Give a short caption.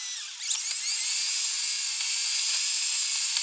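Car-interior dashcam sound sped up in a time lapse, so that road and engine noise become a high, even hiss with no low rumble.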